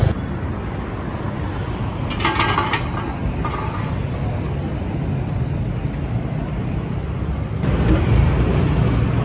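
Street traffic noise, with a short, sharper sound about two seconds in. A louder low hum takes over at about eight seconds.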